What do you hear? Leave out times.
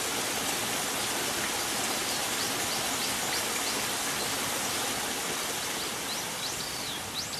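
Small woodland cascade of water splashing steadily over rocks.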